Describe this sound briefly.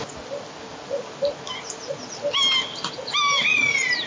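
Wild birds calling: short call notes, often in pairs and small clusters, some bending downward, over a faint steady hum.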